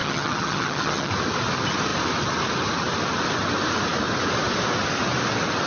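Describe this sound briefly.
Muddy floodwater in a river in flash flood, rushing and churning in standing waves: a steady, unbroken rushing noise.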